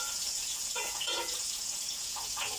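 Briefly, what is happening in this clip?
Sausages frying in a pan.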